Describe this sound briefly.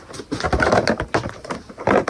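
A white plastic mailing bag rustling and crackling in several short bursts as it is opened and a boxed vinyl figure is drawn out of it.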